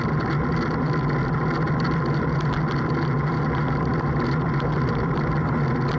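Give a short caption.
Boat engine running at a steady speed, a constant drone that does not change.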